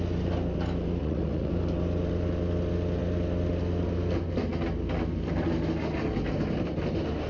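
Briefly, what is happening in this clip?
Nova GTS1500 wood chipper's engine running steadily at a constant speed, with scattered short cracks and rustles over it.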